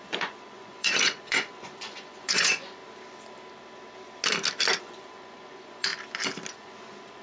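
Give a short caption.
Small metal machine parts being handled and set down on a table.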